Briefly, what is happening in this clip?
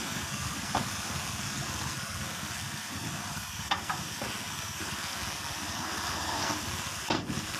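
Engines of a bulldozer and a dump truck running steadily under an even hiss while the truck tips its load of dirt.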